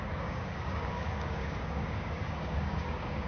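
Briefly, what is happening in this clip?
An engine running steadily nearby, a low even drone that holds unchanged throughout.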